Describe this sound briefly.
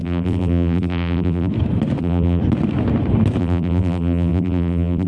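Aerial firework shells bursting in rapid succession: a dense, unbroken rumble of booms with many sharp cracks.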